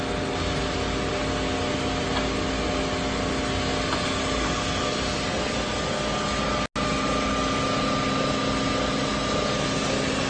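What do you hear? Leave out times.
A cold rolling mill running steadily: its 1 hp electric motor and gearbox turn the rollers of a Durston rolling head, giving an even mechanical hum with several steady tones.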